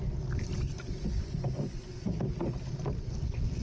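Tap water running from a faucet into a sink and splashing over a fish fillet being rinsed by hand, with irregular splashes as the fillet is turned under the stream.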